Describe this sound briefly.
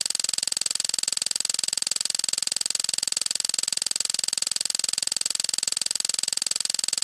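A steady, loud hiss with high whining tones that does not change.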